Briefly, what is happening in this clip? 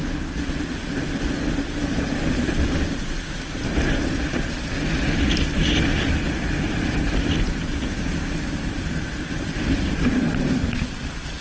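Low, steady wind rumble on the microphone.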